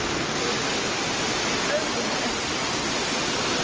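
Waterfall pouring over rock into a plunge pool: a steady, loud rush of water.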